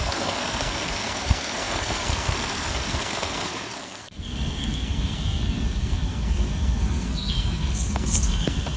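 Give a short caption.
Outdoor garden ambience: scattered birdsong chirps over a steady low background noise, the background changing abruptly several times where the clips are cut together.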